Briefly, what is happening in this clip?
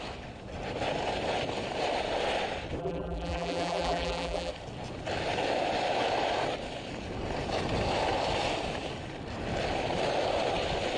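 Skis carving turns down groomed snow.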